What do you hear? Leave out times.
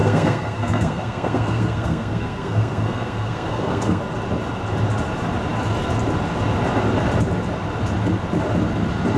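Electric commuter train running at speed, heard from the front of the cab: a steady rumble with a few clicks of the wheels over rail joints.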